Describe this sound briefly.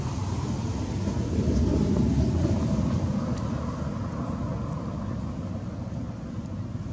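A motor vehicle's engine and road noise drawing near and passing.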